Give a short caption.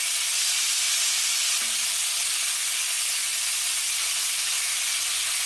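Chunks of meat frying in a pot, a steady sizzle, as a wooden spatula stirs them while they brown.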